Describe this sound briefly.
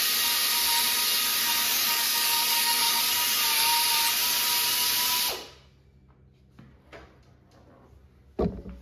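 Small Harbor Freight air buffer with a foam pad running, buffing compound along the edge of a painted body panel.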